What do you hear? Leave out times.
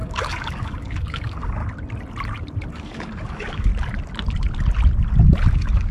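Small lake waves lapping and splashing at a rocky shoreline in shallow water, with a steady low wind rumble on the microphone.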